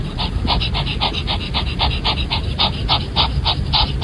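A cat panting with its mouth open: quick, faint, even breaths, about three or four a second.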